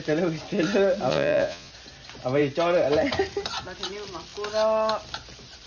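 Fried rice sizzling in a nonstick frying pan while a metal fork stirs and scrapes it. Each stroke of the fork draws a short, wavering squeak from the pan.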